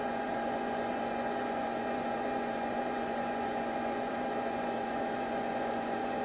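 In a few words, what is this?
lathe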